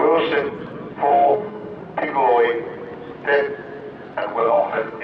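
A man talking in short phrases with pauses between them, over a steady background hiss.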